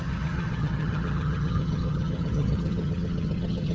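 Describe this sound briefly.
Jeep Wrangler running through a glasspack muffler with no catalytic converter, a steady low exhaust note as it drives slowly out of the shed.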